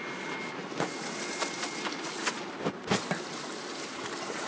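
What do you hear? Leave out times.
Water steadily trickling and splashing into an aquaponics fish tank.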